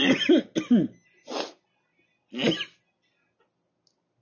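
A man coughing after a cannabis dab hit that he says burned his throat: a quick run of coughs in the first second, a breathy exhale, and one more cough a little past the middle.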